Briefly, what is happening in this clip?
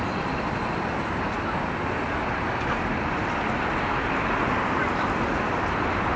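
Steady city street ambience: traffic running as an even hum of noise, with no single event standing out.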